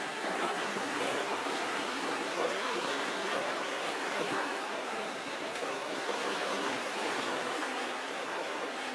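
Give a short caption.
Steady hiss of sea waves, an even wash without distinct breaks.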